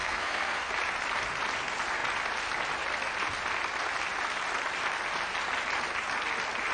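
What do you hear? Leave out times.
Theatre audience applauding steadily at a curtain call.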